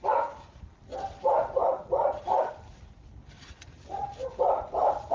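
A dog barking repeatedly: a single bark, then two quick runs of about four barks each.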